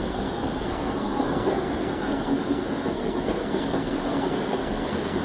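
SuperVia electric commuter train moving past along the far platform track, a steady running noise of the passing cars.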